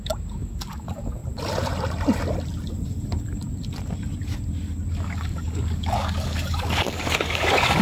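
River water splashing and sloshing as a man swims and wades through it, loudest near the end. Before that, a few light clicks as a wet fishing net is handled, over a steady low hum.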